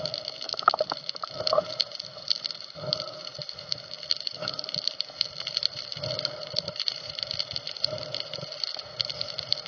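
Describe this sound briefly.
Underwater ambience picked up by a camera in its housing: a steady high whine and hiss with fine crackling clicks throughout.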